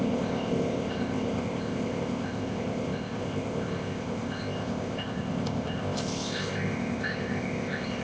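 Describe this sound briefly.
Diesel locomotives of a freight train led by a GE ES44DC and a C40-8 approaching slowly, a steady engine drone that grows gradually louder.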